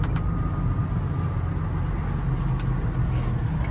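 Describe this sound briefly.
1986 Ford LTL 9000's Caterpillar diesel engine heard from inside the cab, running steadily under load on the road.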